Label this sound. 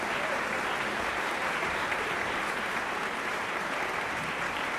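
applause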